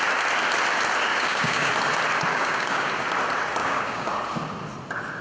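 Audience applauding, starting loud and dying away near the end.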